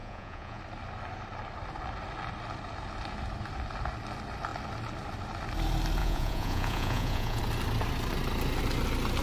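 Camper van driving, its engine and tyre noise heard from inside the cab. The noise rises slowly at first, then turns suddenly louder and deeper about five and a half seconds in and stays steady.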